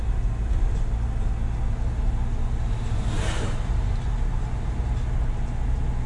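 JAC truck's engine running steadily at low speed, with a steady low road rumble. A brief hiss rises and fades about three seconds in.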